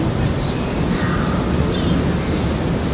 Rottenwood Creek Trail, Atlanta, GA, USA - Busy River Park
A recording of a busy trailhead taken in the middle of a patch of grass. Some people were camped out on the greenspace and others were walking. A few people passed the recording rig by foot and the sound of vehicles driving in the background is prominent. The insects were particularly active today. A child ran up to the recorder right before the fade.
Recorded with the Tascam DR-100 mkiii. Some minor eq was done in post.
Georgia, United States of America, 13 September 2020